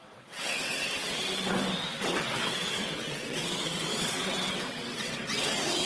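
Electric radio-controlled monster trucks take off about half a second in and race across a concrete floor, their motors and gears whining, the whine rising and dipping with the throttle over a rush of tyre and drivetrain noise.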